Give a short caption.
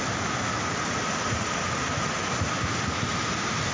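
Muddy flash-flood torrent rushing over boulders in a mountain stream, a loud, steady rush of water with no letup.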